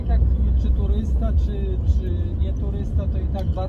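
Steady low rumble of a car heard from inside its cabin, with a quiet voice talking over it.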